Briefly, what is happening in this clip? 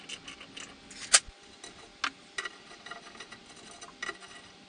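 Scattered small metallic clicks and ticks of hand tools at work: a tap being turned in a tap wrench and a screw driven into the freshly tapped hole in a metal rocket nozzle.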